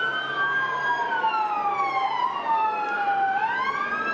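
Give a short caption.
Two police van sirens wailing out of step with each other, each sweeping slowly up and down in pitch.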